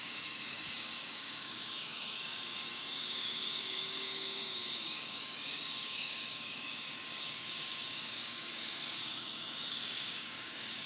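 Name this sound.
spray paint can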